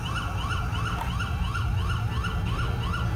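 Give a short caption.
Fire engine siren played back through computer speakers.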